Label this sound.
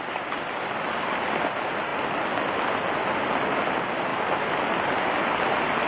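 floodwater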